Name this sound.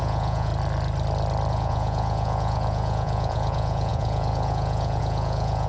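aircraft engine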